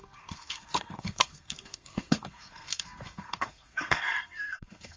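Plastic housing of a Makita electric planer clicking, knocking and creaking as hands force a burnt stator out of it, with a longer scrape about four seconds in. The stator has scorched and fused to the plastic, so it sticks.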